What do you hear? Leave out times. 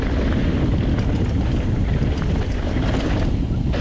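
Steady wind buffeting the microphone of a mountain bike in motion, with rolling noise from the tyres on a rough trail.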